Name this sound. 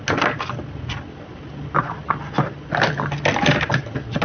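plastic toys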